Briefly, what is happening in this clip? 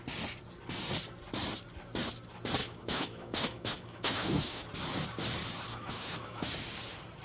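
Paint spray gun triggered in a rapid series of short hissing bursts, about fifteen.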